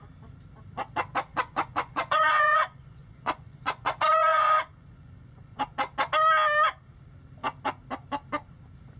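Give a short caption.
A chicken hen cackling over and over.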